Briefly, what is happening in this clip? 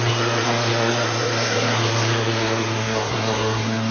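A steady low machine hum with an even hiss over it.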